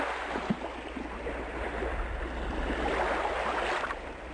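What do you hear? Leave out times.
Waves washing against the shore.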